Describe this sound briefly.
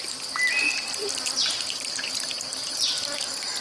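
Outdoor natural ambience: a steady high-pitched hiss, many small clicks and ticks, and a few short bird chirps.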